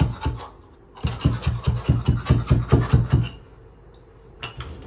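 Dry coriander seeds being pounded coarse with a pestle in a mortar: quick even strokes, about five a second, in two runs with a short break about a second in. The pounding stops about three and a half seconds in, and a few light clicks follow near the end.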